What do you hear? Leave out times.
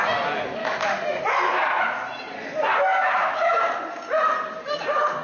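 Small dog barking excitedly in quick runs of short, high yaps, in bouts with brief pauses between them.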